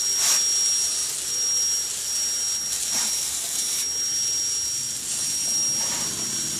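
Small geared DC motors of a four-wheeled hobby robot whirring as it drives, over a steady high-pitched whine and hiss, with a few brief swishes.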